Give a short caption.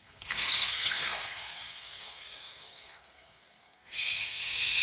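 Heavy, forceful breathing of a man sitting in an ice-cold plunge tub.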